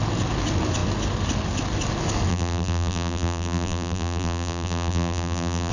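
Spice jar of caraway seeds shaken over the pot: a faint, quick, even rattle of about four or five shakes a second. The jar is clogged, so hardly any seeds come out.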